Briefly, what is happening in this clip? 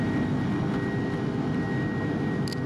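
Cabin noise inside a Boeing 747-400 climbing after takeoff: a loud steady roar of the jet engines and rushing air, with a steady whine and hum running through it.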